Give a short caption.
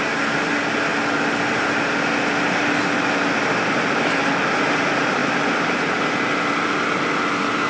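Concrete boom pump truck's diesel engine and pump running steadily at working speed.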